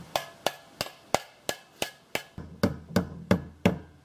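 A hammer striking sheet metal over a wooden stock, folding down the metal's protruding edges. There are about fourteen sharp, even blows, roughly three a second.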